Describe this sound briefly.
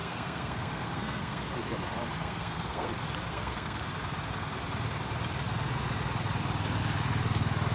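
Steady outdoor background noise.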